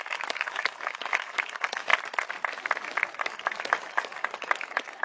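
Wedding guests applauding, many hands clapping in a dense, irregular patter that thins a little toward the end.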